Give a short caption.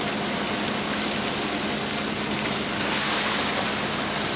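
Boat under way: water rushing and splashing along the hull over a steady low engine hum.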